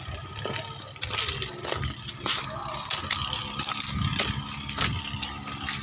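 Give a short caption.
Footsteps crunching through dry leaves and straw, with the rustle of a phone being handled: irregular crackles, over a faint steady hum.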